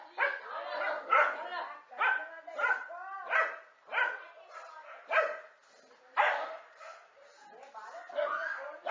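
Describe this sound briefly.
A pack of dogs barking and yelping over and over, excited barking at a snake they are attacking.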